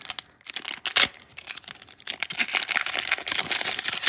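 Foil wrapper of a Pokémon trading card booster pack crinkling and tearing as it is ripped open by hand: an irregular crackle of many small clicks, with a sharp rip about a second in and denser crinkling through the second half.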